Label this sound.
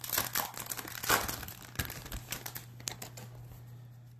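card pack wrapper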